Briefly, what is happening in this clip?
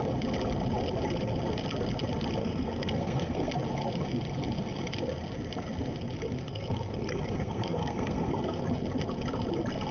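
Muffled underwater sound heard through a waterproof camera housing: a steady low wash of water noise with a few faint clicks.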